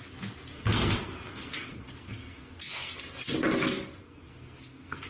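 Knocks and scrapes of a Samsung front-loading washing machine being handled and shifted: a sharp knock about a second in, then two longer scraping bursts around two and a half and three and a half seconds in.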